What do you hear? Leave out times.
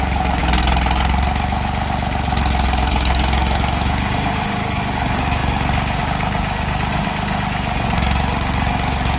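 New Holland 3630 tractor's three-cylinder diesel engine running under load as the tractor works to climb out of a ditch, its note stepping up and down several times as the load and throttle change.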